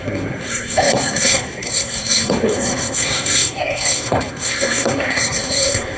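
A large knife chopping through pieces of sea bass onto a wooden stump block: about five sharp chops at uneven spacing, with light clinks between them.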